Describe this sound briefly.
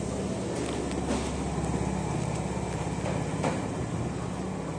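Chichibu Railway electric train pulling away from the platform, its traction motors humming in stepped tones as it gathers speed.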